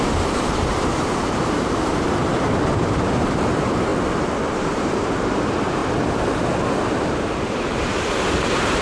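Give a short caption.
Ocean surf breaking on a rocky shore, a steady wash of water noise, with wind rumbling on the microphone.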